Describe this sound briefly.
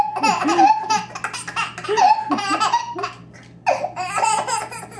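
Ten-month-old baby laughing over and over in short bouts.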